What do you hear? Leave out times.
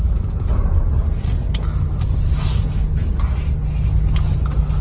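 Vehicle driving along a dirt track.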